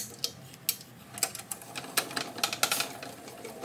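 Small metal drilling chips being swept across and off a bench drill press table: a run of irregular light clicks and ticks.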